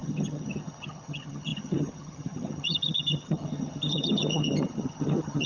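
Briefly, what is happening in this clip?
A songbird giving short phrases of quick, high chirps, about four phrases with a few fainter notes between them.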